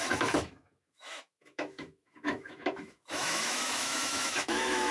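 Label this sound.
drill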